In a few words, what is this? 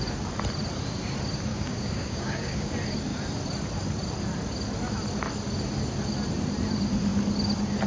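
cricket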